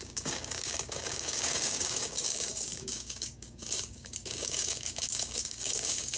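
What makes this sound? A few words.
plastic bag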